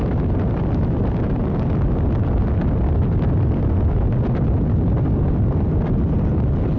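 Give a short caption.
Wind blowing across the microphone on a moving ferry, over the steady low running of the boat's engine and water.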